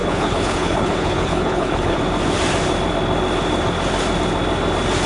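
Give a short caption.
A boat engine running steadily with a low, even hum, with wind and water noise around it.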